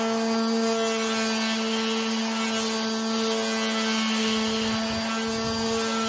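Skil 280 W variable-speed orbital finishing sander running at full spin with a steady pitch, its pad sanding the edge of a wooden board.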